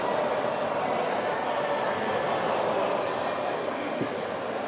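Basketball shoes squeaking on a wooden court over the steady background noise of a large gym, with a single ball bounce about four seconds in.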